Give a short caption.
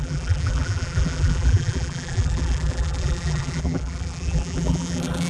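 Kawasaki GPZ900R's liquid-cooled inline-four engine heard from the rider's seat, rising steadily in pitch as the bike accelerates.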